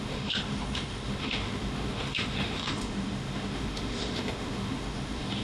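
Close-miked mouth sounds of a person eating king crab leg meat: a handful of short, irregular wet smacks and clicks from biting and chewing, over a faint steady hum.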